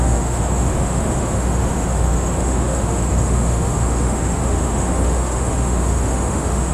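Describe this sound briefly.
A chorus of crickets trilling steadily: a high, finely pulsing shrill that never lets up, with a faint low hum underneath.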